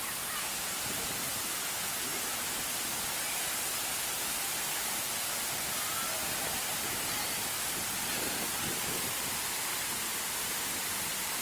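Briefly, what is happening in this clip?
Large fountain's water jets spraying into the pool: a steady rushing hiss.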